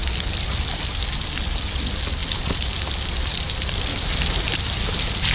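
Breaded catfish pieces deep-frying in hot oil in a cast-iron skillet: a steady crackling sizzle that gets louder about five seconds in.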